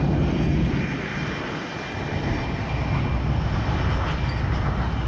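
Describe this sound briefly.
Jet engines of an F/A-18C Hornet running, its twin General Electric F404 turbofans making a continuous rumble that swells slightly a few times.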